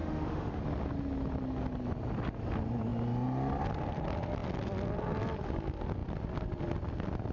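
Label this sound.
motorcycle engine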